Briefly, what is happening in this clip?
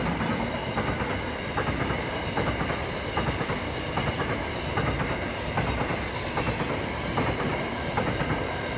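Diesel-hauled freight train passing close by.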